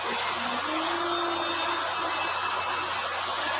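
Steady whooshing noise with a low hum beneath it, like air from a fan.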